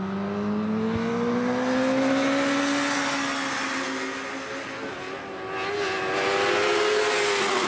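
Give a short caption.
Honda CBR1000RR inline-four engine at high revs under hard acceleration.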